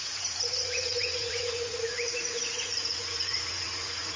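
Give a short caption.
Tropical rainforest ambience: insects trilling steadily in repeated high-pitched pulses.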